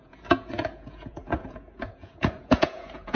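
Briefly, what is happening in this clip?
Canon LBP 6000 laser printer's plastic parts clicking and knocking as they are handled and pushed into place during reassembly.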